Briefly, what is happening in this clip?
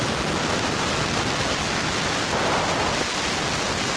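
Steady, even hiss of noise with no rhythm or distinct strikes.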